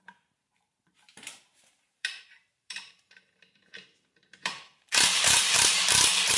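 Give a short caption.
Light metal clinks and knocks while a ball joint press and its socket are set in place.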